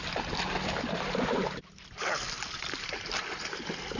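Wind rumbling on the microphone and water moving against an inflatable kayak, with scattered clicks and knocks from the rod, reel and gear being handled. Near the end, water splashes beside the kayak.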